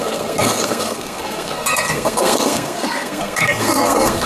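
A metal spoon stirring thick curry in an aluminium pressure cooker pot, with several irregular scrapes and clinks against the pot.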